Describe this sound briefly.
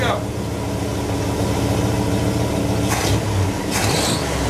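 1969 small-block Chevy 350 V8 with an Edelbrock four-barrel carburetor idling steadily while its idle is being set.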